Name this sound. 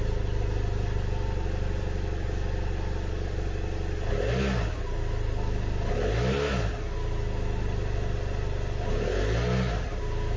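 motorcycle engine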